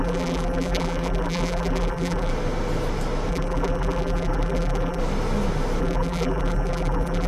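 Mercedes-Benz Citaro C2 single-decker city bus running steadily: an even hiss and hum with a constant mid-pitched tone and no change in speed or load.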